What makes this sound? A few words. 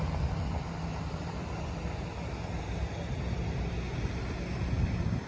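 pickup truck engine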